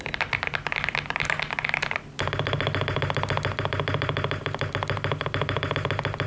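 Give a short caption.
Typing on a GMK67 mechanical keyboard with KTT Kang White linear switches, GMK Noel clone keycaps, Krytox 205g0-lubed plate-mount stabilizers, case foam and a three-layer tempest tape mod. Keystrokes come in bursts.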